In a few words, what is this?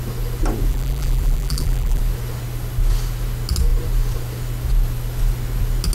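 computer mouse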